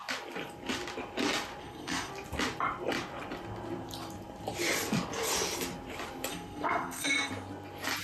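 Close-miked mukbang eating sounds: a man chewing and smacking his lips while eating rice and food with his fingers, with irregular small clicks and taps. A sharp click near the end is the loudest sound.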